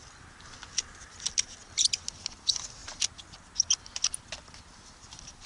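Irregular sharp clicks and taps from a carbon fishing pole and its plastic kit being handled, about eight in the first four seconds.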